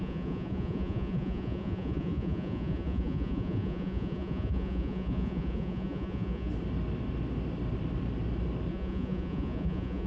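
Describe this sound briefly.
SEPTA Market-Frankford Line subway train standing at a platform with its doors open, its onboard equipment humming steadily: a low drone with a few faint steady tones above it.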